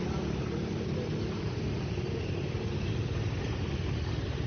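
Minibus engine idling steadily, a low even rumble at the tailpipe, with its exhaust being checked for excessive noise.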